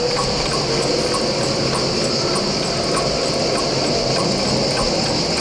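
Steady high-pitched drone of insects, with a small mechanical wind-up alarm clock ticking faintly and evenly, about twice a second.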